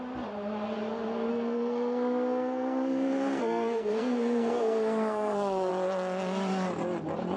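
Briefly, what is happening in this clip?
Rally car engines revving hard at full throttle through gear changes as they pass at speed, the pitch climbing and dropping with each shift.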